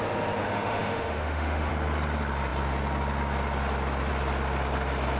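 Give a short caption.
Heavy diesel tractor engines working under load as Case IH tractors push and pack corn silage on the pile.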